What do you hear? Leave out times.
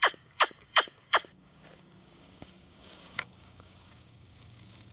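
Turkey yelps on a wingbone call.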